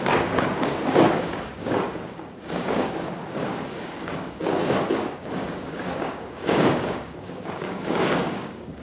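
Large sheets of paper crumpling and rustling as they are pushed into a hessian sack, with the sack itself rustling, in irregular bursts.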